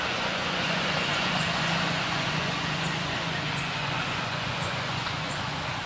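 A low steady engine hum, as of a vehicle running some way off, swelling near the start and easing off, over a haze of outdoor background noise. Short high chirps come roughly once a second.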